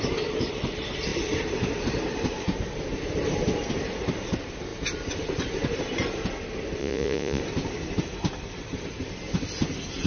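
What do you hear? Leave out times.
ICF passenger coaches rolling past on the rails of an arriving express, wheels clattering over the rail joints in a steady run of sharp clicks.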